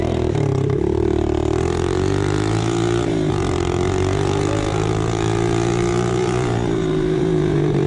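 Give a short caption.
Motorcycle engine running under way with a loud exhaust. Its note rises and falls several times as the throttle is opened and closed and gears change.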